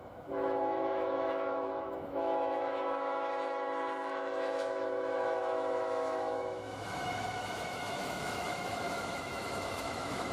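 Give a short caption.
Diesel locomotive air horn blowing for a grade crossing: several blasts.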